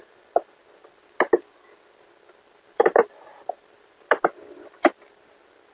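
Computer mouse buttons clicking, some single clicks and some quick pairs, against near silence.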